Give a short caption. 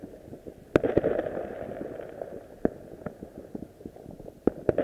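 Many fireworks going off at once.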